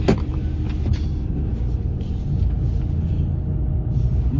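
Mercedes-Benz Actros truck's diesel engine running steadily, heard from inside the cab, with a sharp click about a third of a second in and a fainter one about a second in.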